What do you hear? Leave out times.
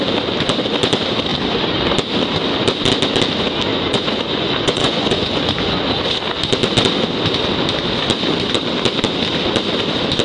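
Mascletà firework barrage: a dense, unbroken stream of firecracker bangs and crackling, with sharp louder reports scattered all through it and aerial fireworks bursting overhead.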